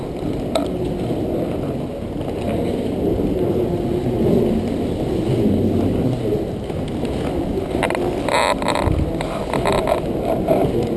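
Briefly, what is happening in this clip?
Indistinct murmur of a large room full of visitors.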